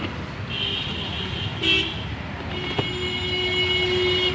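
Road traffic rumbling with vehicle horns honking: a short horn about a second in, another around two seconds, and a longer blast of nearly two seconds near the end. A sharp click about three seconds in.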